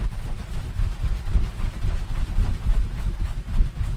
Sound effects > Other
Rolling In Grass Loop
A loopable audio that sounds like something rolling across a lawn or soft surface. Made by rubbing a towel against my shirt Recorded with MAONO AU-A04TC USB Microphone
reel, roll, rolling, rotate, sand, scroll, scurry, spin, turn, wheel